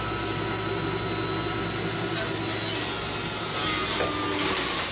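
Breville juicer running on its low setting: a steady motor hum and whine while celery is pushed down the feed chute and shredded, the grinding getting rougher about four seconds in.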